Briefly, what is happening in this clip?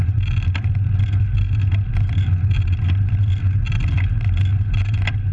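Steady low rumble of a Trek Langster road bike rolling over a gravel trail, picked up by a handlebar-mounted camera: tyre noise and wind on the microphone, with frequent small clicks and rattles as the bike jolts over the surface.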